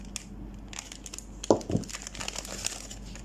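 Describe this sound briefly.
Thin plastic wrapper of a soap multipack crinkling and tearing under the fingers as the bars are unpacked, with many small crackles throughout.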